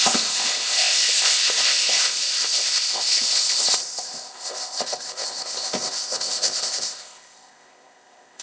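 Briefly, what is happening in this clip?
A stainless steel scrubber rasping rapidly back and forth against a carbon steel wok in soapy water, scouring off the factory manufacturing oil.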